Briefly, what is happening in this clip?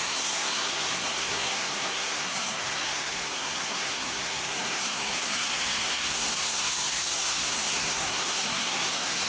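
Standard gauge tinplate toy trains running on three-rail steel track: a steady metallic rumble of wheels and electric motors that swells several times as a train passes close.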